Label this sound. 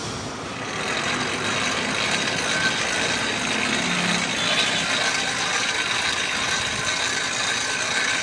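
air blower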